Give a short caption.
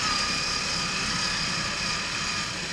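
Quad bike (ATV) engine running steadily while riding a dirt trail, heard from the rider's helmet camera.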